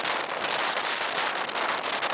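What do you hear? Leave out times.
Passenger train running at speed, heard from an open carriage window: a loud, steady rush of wind and wheels on the rails, with wind buffeting the microphone.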